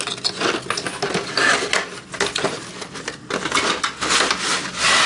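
Cardboard game box being handled and its lid lifted off: a run of light taps, clicks and rustles of card, with a longer sliding scrape near the end as the lid comes free.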